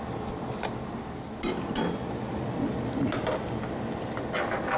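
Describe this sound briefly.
Metal spoon and ladle stirring a thick stew in a large aluminium pot, with a few separate clinks and scrapes of metal against the pot.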